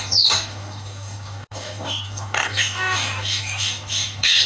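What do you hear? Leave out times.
Caged Javan myna singing a loud, varied run of harsh squawks, rapid chattering notes and whistled glides, in phrases with short pauses between. A steady low hum lies underneath.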